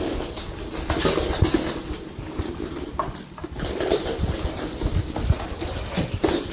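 Flat microfibre mop swishing back and forth over a wood floor while ferrets scamper at it, their claws pattering and clicking on the boards. A sharp knock about one and a half seconds in.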